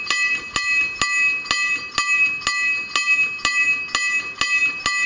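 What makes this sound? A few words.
crossing bell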